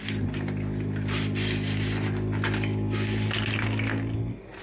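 Brittle dried eggplant shells crackling and rustling as they are handled and pulled apart, over a steady low hum that starts just after the beginning and cuts off abruptly near the end.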